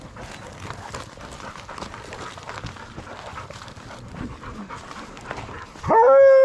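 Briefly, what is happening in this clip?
Hunting hounds scuffling and moving around a downed deer, with faint rustling in the leaves and brush.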